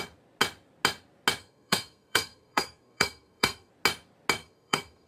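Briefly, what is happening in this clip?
Hand hammer striking red-hot 5/16-inch round steel bar on an anvil.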